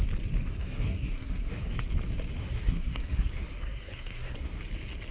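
Wind buffeting the microphone while riding a mountain bike along a dirt track, a steady low rumble with scattered light ticks from the tyres on gravel.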